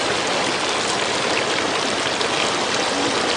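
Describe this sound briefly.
Rushing stream water running over rocks, a steady noise broken by two brief gaps.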